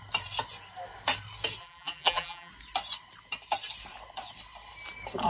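An eating utensil scraping and clinking against a plate of fried noodles as they are eaten: a run of short, irregular clicks and scrapes.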